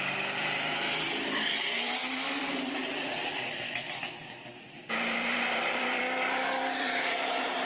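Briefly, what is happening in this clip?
Performance cars accelerating away one after another, engines revving and exhausts rising in pitch.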